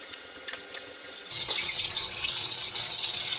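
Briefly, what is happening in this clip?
Battered onion rings deep-frying in hot oil.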